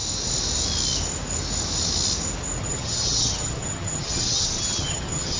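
Insect chorus chirring: a steady high-pitched trill with louder pulses about once a second, each followed by a short falling chirp.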